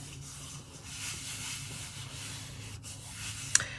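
Hands rubbing and smoothing a glued cardstock panel flat onto its card backing: a faint, even rubbing, with a short tap near the end.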